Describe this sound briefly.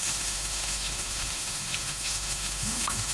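Red fish fillets frying in foaming butter and sunflower oil: a steady sizzle, with a few light clinks of a metal spoon on the pan as the bubbling fat is spooned over the fish.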